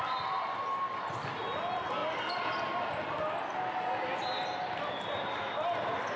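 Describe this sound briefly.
Indoor volleyball play in a large, echoing hall: the ball being struck again and again, sneakers squeaking on the court, and players' and spectators' voices, with many short sharp knocks throughout.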